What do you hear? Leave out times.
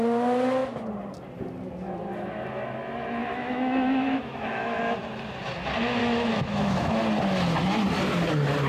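Rally cars driven flat out on a tarmac stage, one after another: engines revving up hard and dropping back through gear changes and braking, with tyre squeal. The engine note climbs and falls over and over, broken by sudden cuts from one car to the next.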